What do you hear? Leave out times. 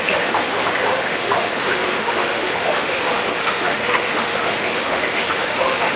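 Aquarium water circulation: a steady rush of splashing, bubbling water with a light crackle, from the tank's filtration running.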